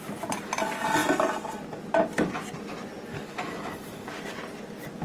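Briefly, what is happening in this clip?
The open metal chassis of a Yaesu FRG-7 shortwave receiver being turned over on a counter: several sharp metallic knocks and a scrape.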